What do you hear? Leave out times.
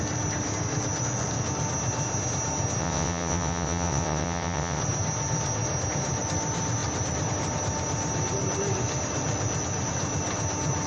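Kom Silage KM 200+60 silage baling and wrapping machine running steadily: a loud, dense mechanical noise with a few steady hum tones and a high whine.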